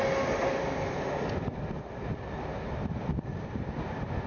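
Diesel-hauled train with Class 67 diesel-electric locomotives: the rumble of a locomotive and coaches passing close by. About one and a half seconds in, it cuts to a quieter, steadier rumble of the train approaching from further off.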